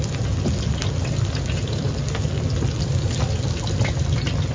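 Cornmeal-dredged crappie fillets frying in hot oil in a disc-blade wok: a steady sizzle with fine crackling. A single sharp click near the end.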